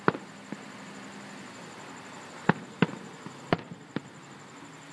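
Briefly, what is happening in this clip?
Aerial fireworks shells bursting.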